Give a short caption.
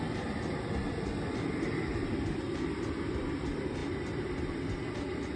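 Busy street ambience: a steady, loud low rumble of traffic and crowd noise.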